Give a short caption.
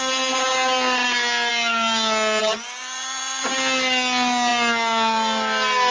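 Oscillating multi-tool cutting a notch into a half-inch plywood shelf: a loud, steady buzz whose pitch sags and recovers as the blade bites.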